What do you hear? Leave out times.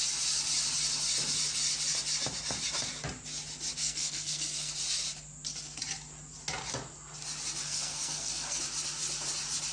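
A shellac-charged french polishing rubber scrubs pumice powder across a veneered wood panel in fast circular strokes, making a steady gritty rubbing.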